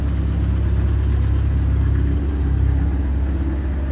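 1966 Austin Mini van's small four-cylinder engine idling steadily, ticking over evenly and sounding healthy.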